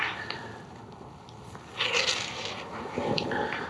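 Gummed paper tape being pulled up off the edge of a wooden board and damp watercolour paper: a few short rustling, tearing pulls with light clicks of handling.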